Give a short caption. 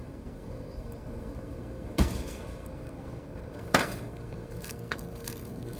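Kitchen handling sounds over a steady low hum.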